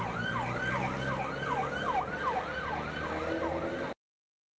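Emergency-vehicle siren yelping: a rapid falling sweep repeated about three times a second, over a steady low hum. It cuts off abruptly about four seconds in, where the camera is switched off.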